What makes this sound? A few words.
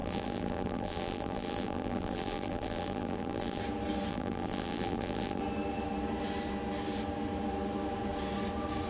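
paint spray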